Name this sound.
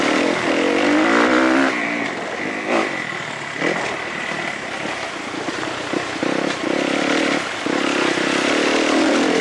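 motocross bike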